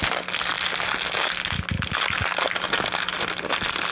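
Small clear plastic bag of silver beads crinkling and rustling in the fingers as it is handled and opened, in quick irregular crackles.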